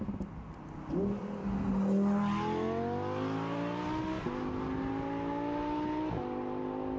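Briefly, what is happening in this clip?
Lamborghini Huracán EVO's 5.2-litre naturally aspirated V10 at full-throttle acceleration, its exhaust note climbing and dropping back with each quick upshift. It makes two runs.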